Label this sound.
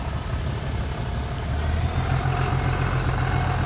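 truck engine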